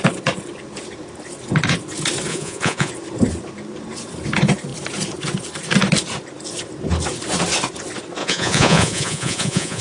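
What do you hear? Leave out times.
Small screws being unscrewed from a laptop's plastic bottom panel with a JIS No. 1 screwdriver and set down on a screw mat: irregular light clicks, taps and scrapes.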